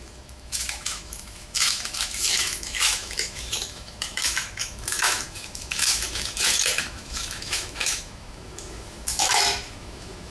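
Foil wrapper crinkling and tearing as it is peeled off a Kinder Surprise chocolate egg, in irregular bursts, with a louder crinkle near the end.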